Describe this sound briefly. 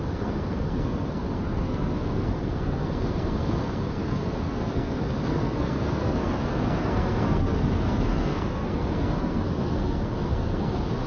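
Ocean surf breaking and washing on a beach, a steady rush that swells and eases with the waves, with some wind on the microphone.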